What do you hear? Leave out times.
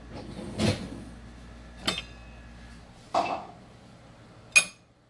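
Kitchen dishes and cupboard doors being handled: about five separate knocks and clinks.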